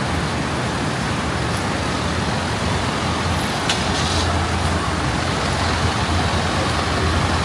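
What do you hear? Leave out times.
Road traffic on a city street.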